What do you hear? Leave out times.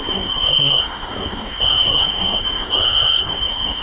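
Night insect chorus.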